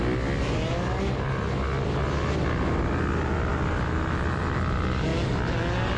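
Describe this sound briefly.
Several motorcycle engines running together with a steady low drone.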